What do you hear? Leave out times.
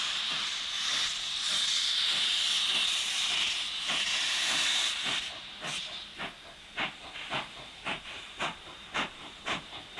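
NSWGR 59 class 2-8-2 steam locomotive 5917 getting under way with steam blowing from its open cylinder drain cocks.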